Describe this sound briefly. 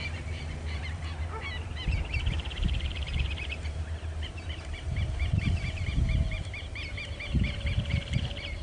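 Birds calling with short chirps repeated over and over, including rapid trills, over a low rumble of wind buffeting the microphone.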